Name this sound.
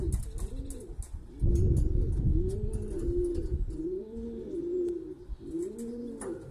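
pigeon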